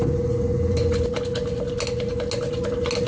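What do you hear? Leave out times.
Chopsticks clicking against the side of a glass measuring cup while beating an egg with chopped greens.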